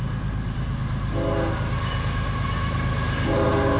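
Horn of a CSX GE ES44AC-H diesel locomotive leading a freight train: one short chord blast about one and a half seconds in, then a long blast starting about three and a half seconds in, over the steady low sound of the approaching locomotives. It is the short-then-long end of the long, long, short, long grade-crossing warning.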